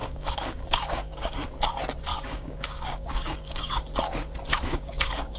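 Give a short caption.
Pink crushed ice being bitten and chewed close to the microphone: a dense, rapid crunching that goes on without a break.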